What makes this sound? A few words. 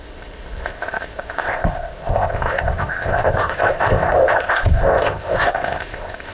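speargun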